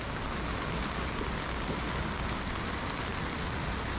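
Steady hiss of rain falling on wet pavement, with no distinct events standing out.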